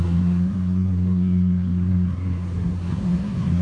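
Lamborghini Aventador's V12 engine idling with a steady low drone.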